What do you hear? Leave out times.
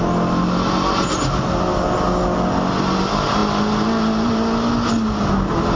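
Toyota MR2 SW20's turbocharged inline-four heard from inside the cabin, pulling hard on track.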